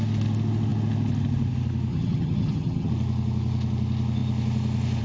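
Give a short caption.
Engine of a full-track swamp buggy running as it drives closer through the marsh.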